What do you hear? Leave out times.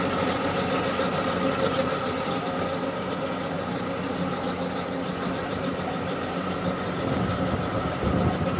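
John Deere 5310 diesel tractor running steadily while powering a trolley-type trencher cutting a trench in soil.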